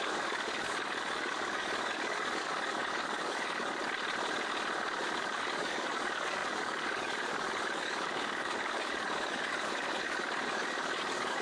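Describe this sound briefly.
British Rail Class 25 diesel locomotive D5217's six-cylinder Sulzer 6LDA28 engine working at full power, a loud, steady diesel thrash.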